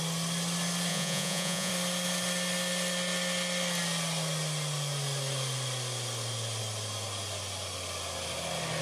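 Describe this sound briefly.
A few knocks and clicks.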